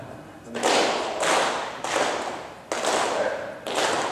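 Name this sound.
choir breathing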